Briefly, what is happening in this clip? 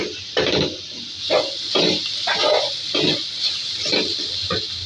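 Wooden spatula scraping and knocking against a frying pan as chicken pieces are stir-fried, over a steady sizzle.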